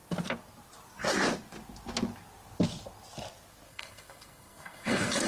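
Gloved hands rummaging through potting compost in a metal wheelbarrow to pick out harvested potatoes: rustling swishes of compost, about one and a half seconds in and again near the end, with a few sharp knocks and clicks against the barrow.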